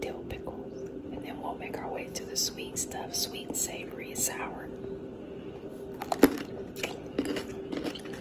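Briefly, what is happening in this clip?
Close-miked bites and crunchy chewing of whole baby dill pickles, with sharp crunches scattered throughout and wet mouth sounds between them, over a steady low hum.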